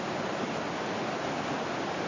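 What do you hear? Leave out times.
Whitewater rapids of a mountain river rushing over rocks, a steady loud rush of water.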